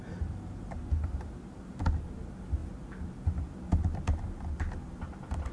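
Typing on a computer keyboard: irregular key clicks, each with a dull low thump.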